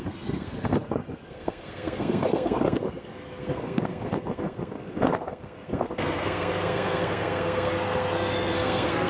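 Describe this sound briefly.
An NJ Transit ALP-45DP locomotive runs close by on diesel power, its engine running steadily as it pulls out with its train rumbling past.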